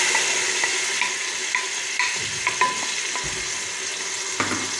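Sliced onions sizzling as they drop into hot vegetable and olive oil in a pressure cooker pot and are stirred with a wooden spoon. The sizzle jumps up at the start as the onions hit the oil, and the spoon knocks sharply several times, each knock ringing briefly.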